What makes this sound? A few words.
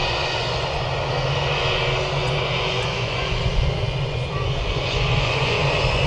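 jet engine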